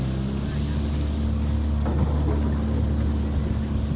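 Outboard motor of a narrow wooden river boat running steadily under way, a constant low engine drone with a rush of wind and water noise over it.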